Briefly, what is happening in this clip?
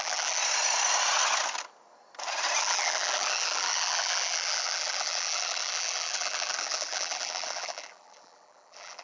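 A small motor and gears whirring and rattling, swelling and easing off several times, with a few sudden brief cut-outs.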